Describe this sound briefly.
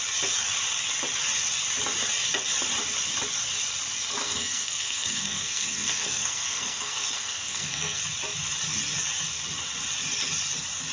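Chicken pieces sizzling in hot oil in a frying pan, stirred with a metal spoon that clinks and scrapes against the pan now and then.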